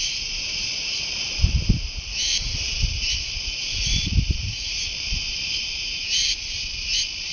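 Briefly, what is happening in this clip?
Cicadas singing in the trees: a steady, high, buzzing drone made of several pitches at once, with a few short brighter pulses now and then.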